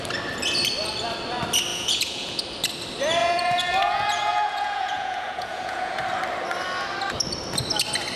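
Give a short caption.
A basketball being dribbled on a hardwood gym floor, with repeated sharp bounces ringing through a large hall, and players' voices calling out over the play.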